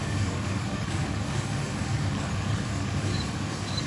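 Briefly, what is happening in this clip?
Teriyaki sauce bubbling and sizzling steadily in a frying pan with pork-belly-wrapped tofu rolls as it reduces and thickens.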